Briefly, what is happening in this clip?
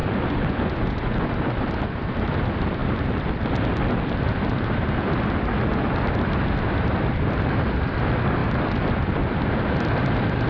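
Steady wind rush over the microphone of a Suzuki SV650 motorcycle riding at road speed, with its V-twin engine running underneath.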